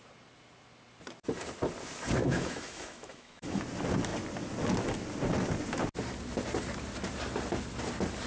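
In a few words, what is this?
handling noise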